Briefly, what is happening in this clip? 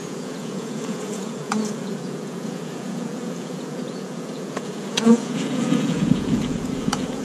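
A honeybee colony humming steadily around an opened hive as its frames are lifted.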